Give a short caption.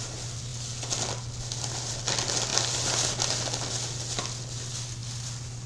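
Thin plastic grocery bag rustling and crinkling as it is handled.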